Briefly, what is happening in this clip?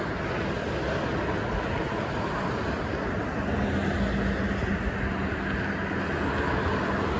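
Dense multi-lane highway traffic passing below: a steady rush of tyres and engines from cars and tractor-trailers.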